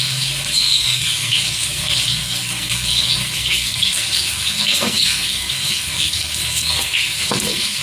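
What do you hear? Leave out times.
Sliced jengkol (dogfruit) tipped into hot oil in a wok and frying with a loud, steady sizzle. After a few short cuts only a much softer hiss remains.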